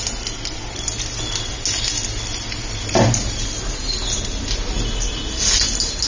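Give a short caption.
Batter-coated green chillies (mirchi bajji) deep-frying in hot oil: a steady fizzing crackle of bubbling oil with many fine pops.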